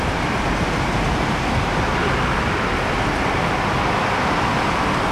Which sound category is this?
Soundscapes > Urban